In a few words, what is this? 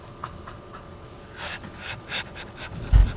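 laughter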